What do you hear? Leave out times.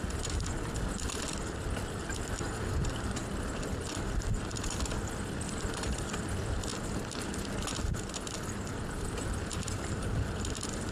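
A bicycle rolling along, its parts rattling and jangling with irregular clicks over bumps in the pavement, over a low rumble of tyres and wind.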